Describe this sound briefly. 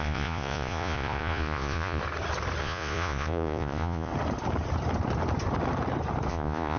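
Motorcycle engine running on the move, with wind buffeting the microphone and frequent small knocks and rattles from the ride.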